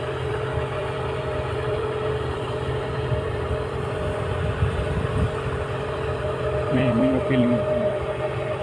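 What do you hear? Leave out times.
New Holland 8060 combine harvester running with a steady hum as it harvests rice.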